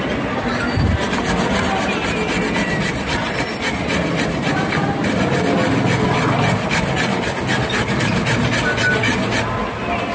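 Toothbrush bristles scrubbing the back of a graphics card's circuit board in fast repeated strokes, stopping shortly before the end. A soft low knock about half a second in.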